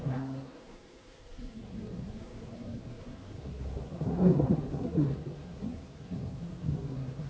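Thunder rolling over rain, swelling to its loudest about halfway through and then dying away.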